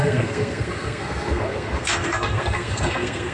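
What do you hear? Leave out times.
Passenger train running, heard from inside the carriage: a steady rumble of the wheels on the rails with a humming tone and scattered short clicks and squeaks.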